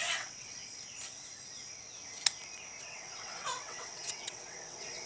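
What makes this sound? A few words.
insects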